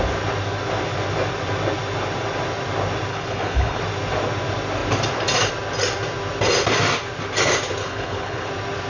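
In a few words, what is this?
water tap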